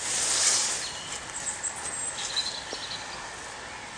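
A brief rustling hiss about half a second in, then a few faint, thin, high-pitched calls from small birds in the woodland, over a steady outdoor background.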